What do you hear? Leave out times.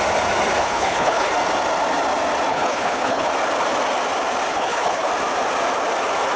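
Long freight train of fuel tank wagons rolling past at speed: a steady, loud rushing of steel wheels on rail.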